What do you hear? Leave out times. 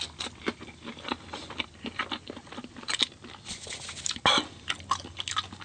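Close-miked eating sounds: a person biting and chewing food.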